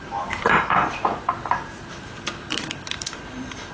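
Metal tongs clinking against a ceramic dish: two loud clinks about a second in, then a string of lighter clicks and taps.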